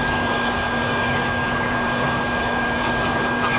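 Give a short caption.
Steady hiss with a constant faint low hum and a thin high whine.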